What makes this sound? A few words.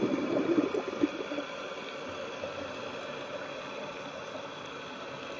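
scuba bubbles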